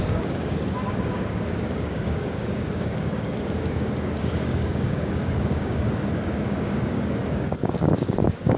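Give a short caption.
Steady outdoor background noise with a low hum and wind on the microphone.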